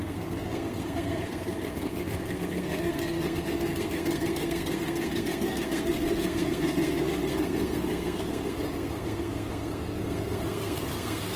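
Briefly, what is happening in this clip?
The 700-horsepower engine of a custom coyote-hunting truck running at a steady, loud idle.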